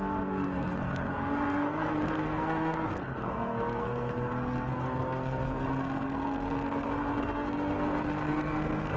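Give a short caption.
Air-cooled 3.2-litre flat-six of a 1985 Porsche 911 Carrera heard from inside the cabin, driven hard: revs climb and fall repeatedly through acceleration, gearshifts and braking.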